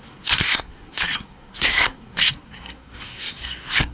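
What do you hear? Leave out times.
A deck of large oracle cards being shuffled by hand: about ten short, dry card-on-card slides and flicks at an irregular pace.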